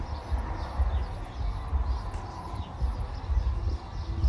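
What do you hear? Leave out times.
Wind buffeting the microphone in uneven gusts, with small birds chirping here and there in short, falling notes.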